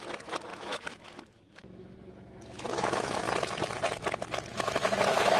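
A car tyre rolling over and crushing objects: first a run of sharp plastic cracks, then, from about halfway, a louder dense crinkling crunch as an aluminium foil tray of food is flattened under the tyre.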